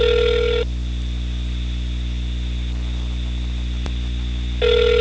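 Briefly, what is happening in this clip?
Telephone ringback tone heard down the line.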